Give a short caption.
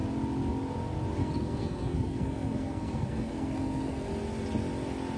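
Steady road-traffic rumble from cars on the street alongside.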